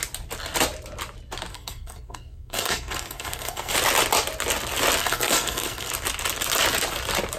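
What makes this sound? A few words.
plastic bag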